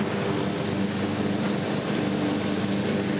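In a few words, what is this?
riding mower engine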